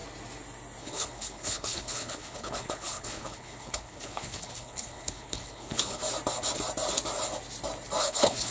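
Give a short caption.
Hands working on craft pieces at a table: light scratching and rubbing with many small scattered clicks and taps.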